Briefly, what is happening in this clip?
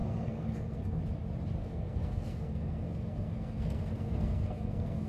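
Bus engine and drivetrain heard from inside the bus while it drives.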